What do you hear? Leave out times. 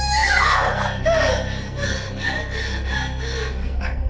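A woman in labour screaming and groaning with the pain of pushing.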